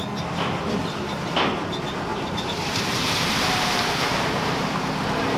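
Amphicar's four-cylinder engine running steadily as the amphibious car rolls down the launch ramp, with a couple of knocks, then a rush of splashing water from about three seconds in as it drives into the lake.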